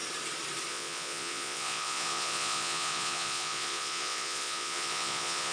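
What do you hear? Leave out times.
Stainless-steel pepper grinding mill running steadily while grinding peppercorns fed from its hopper, a loud continuous whirring hum.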